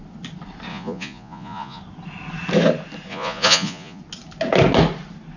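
Small clicks, taps and rustles of wires, plastic connectors and multimeter probes being handled on a tabletop, with a louder pair of knocks about four and a half seconds in.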